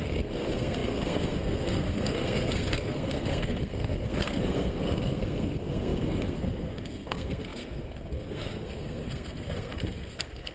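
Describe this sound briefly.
Wind buffeting a helmet-mounted camera's microphone on a fast downhill mountain-bike run, with the knobby tyres rolling and crunching over loose rock and gravel and the bike rattling over bumps.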